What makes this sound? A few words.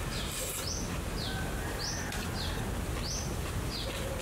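bird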